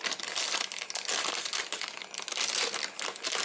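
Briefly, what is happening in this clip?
Plastic bags of frozen chicken fries and curly fries crinkling as they are handled, with parchment paper rustling as it lines an air fryer basket. The crinkling comes in short irregular bursts.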